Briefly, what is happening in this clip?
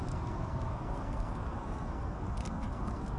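Steady low rumble.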